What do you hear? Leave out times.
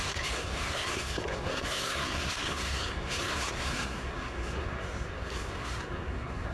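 Rustling and scraping of a jacket and backpack straps as a backpack is shouldered and buckled, with a few knocks.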